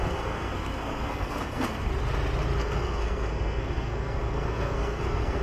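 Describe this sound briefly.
Yamaha scooter ridden slowly, its small engine humming steadily, with wind rumbling on the microphone.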